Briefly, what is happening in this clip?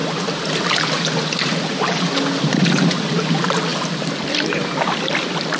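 Kayak paddling on calm water: paddle blades dipping, with small splashes and drips of water, in an irregular patter of little clicks.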